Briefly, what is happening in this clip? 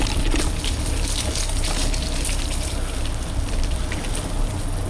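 Wind rushing over the microphone as a mountain bike is pedalled fast, with the bike's rattles and clicks and tyre noise throughout.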